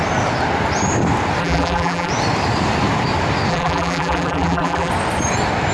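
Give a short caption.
Steady road traffic noise.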